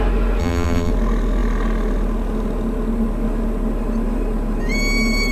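Low, steady cockpit noise of a Diamond DA40 in the landing flare, heard through the headset intercom. About four and a half seconds in, the stall warning starts: a high-pitched tone that rises slightly, then holds steady. It sounds as the nose is pulled up for touchdown and the wing nears the stall.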